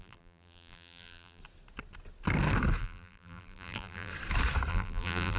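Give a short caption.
Dry fallen leaves rustling and crunching as they are raked and scooped across pavement into a plastic container.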